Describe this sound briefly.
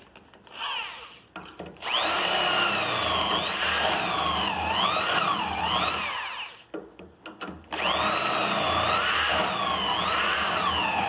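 Electric drill boring a row of holes through a lock-fitting drill jig into a white door panel.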